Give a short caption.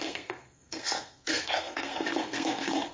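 Metal spoon stirring and scraping around a ceramic bowl, folding melted dark chocolate into whipped cream.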